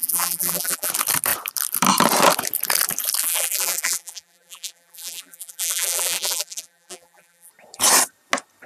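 Plastic wrapper of a trading-card hanger pack being torn open and crinkled, crackling for about four and a half seconds, then a few shorter rustles and a sharp click near the end.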